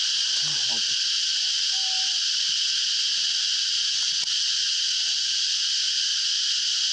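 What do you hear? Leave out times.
Steady, shrill chorus of insects, with a few faint short chirps now and then.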